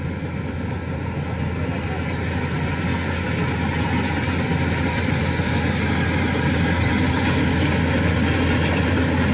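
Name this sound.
combine harvester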